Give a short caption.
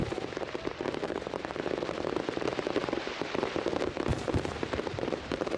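Fireworks crackling densely and continuously from low-level effects.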